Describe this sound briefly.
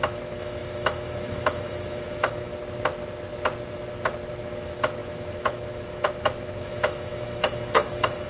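TEAC USB floppy drive reading a newly inserted floppy disk: a faint, steady whir from the spindle motor.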